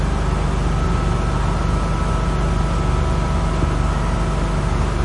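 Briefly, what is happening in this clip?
Steady low mechanical hum, unchanging throughout.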